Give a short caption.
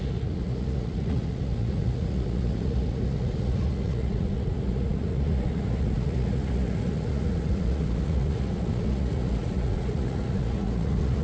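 Automatic cloth car wash heard from inside the car: a low rumble with scattered knocks as the cloth strips and machinery work over the car.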